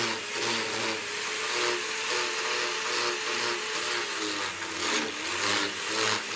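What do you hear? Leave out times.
Electric angle grinder with a sanding disc running against a wooden knife handle, sanding the wood down to shape: a steady motor whine under a harsh grinding rasp.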